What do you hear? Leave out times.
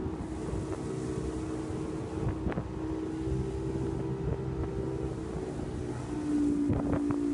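Motorboat engine running at a steady high speed while the boat is under way, with wind buffeting the microphone and a few brief knocks.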